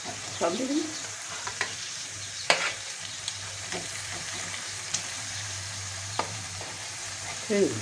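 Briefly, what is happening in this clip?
Onion, chilli, garlic paste and tomato sizzling in hot oil in a metal kadai, with a steel spatula scraping and clinking against the pan as it is stirred.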